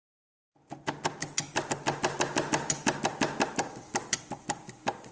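Hands rapidly pounding a disc of soft clay flat on a potter's wheel head, about six sharp slaps a second, starting about half a second in and easing off near the end, with a low hum underneath at first.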